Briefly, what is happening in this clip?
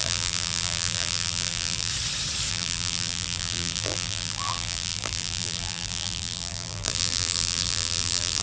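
Food frying in a pan over a wood fire.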